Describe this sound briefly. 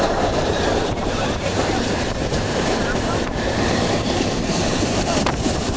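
Passenger train running at speed.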